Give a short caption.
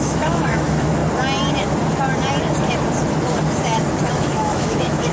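Airliner cabin noise: a steady low drone with no change in level, under indistinct, muffled voices of nearby passengers.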